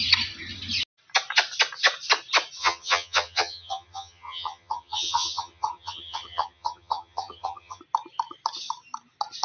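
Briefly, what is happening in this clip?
Rose-ringed parakeets calling: many short squawks and chirps with gliding pitch.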